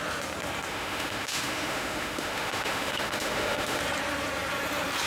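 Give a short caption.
Insects buzzing faintly over a steady background hiss.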